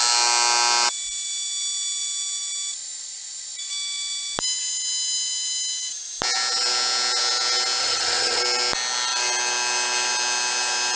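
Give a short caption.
AC TIG welder arc buzzing while tack-welding aluminium box tube.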